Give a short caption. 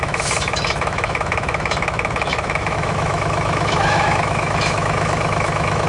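Steady excavator engine running sound.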